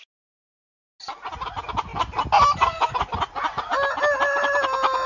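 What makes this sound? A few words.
chicken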